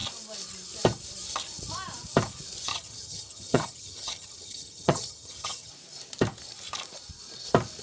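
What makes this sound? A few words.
wok stirring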